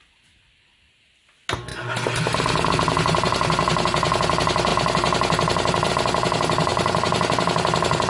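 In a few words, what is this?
air compressor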